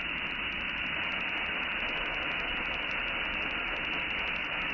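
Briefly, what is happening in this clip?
Uncooked rice grains pouring in a steady stream from a metal bowl onto rice in a pot.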